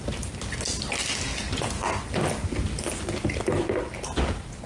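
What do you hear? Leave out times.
Close-miked chewing of a mouthful of pizza, with irregular sharp wet mouth clicks and smacks.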